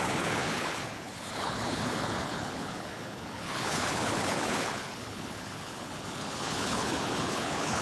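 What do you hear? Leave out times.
Small waves breaking on a sandy beach and washing up the shore.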